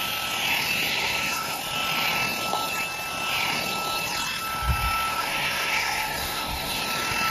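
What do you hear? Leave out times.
Xiaomi Mi Vacuum Cleaner Mini handheld vacuum running, its brush nozzle working along a window sill track, with a few knocks.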